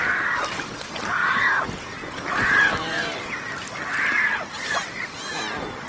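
A colony of water birds calling: four loud, goose-like honks about every second and a half over a steady chorus of other calls, with a quicker run of fainter, higher calls near the end.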